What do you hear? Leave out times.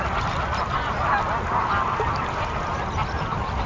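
A flock of geese calling continuously, many overlapping honks, over a low rumble.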